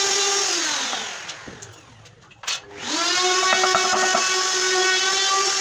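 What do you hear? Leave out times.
Electric hand drill running with a steady whine.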